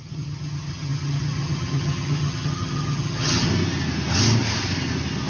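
A 4x4's engine running with a steady low hum, then three louder surges with a hiss, roughly a second apart, in the second half.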